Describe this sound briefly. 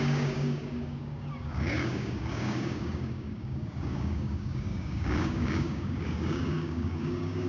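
Monster truck's supercharged V8 engine revving over and over, its pitch climbing and dropping with each burst of throttle.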